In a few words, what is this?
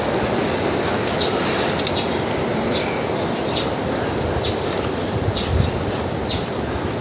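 outdoor ambience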